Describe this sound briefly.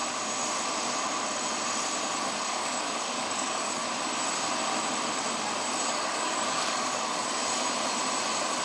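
Light single-engine turbine helicopter running on the ground, its skids on the grass, giving off a steady high-pitched turbine whine with an even rushing noise underneath.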